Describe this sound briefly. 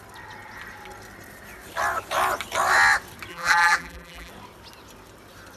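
House crows cawing.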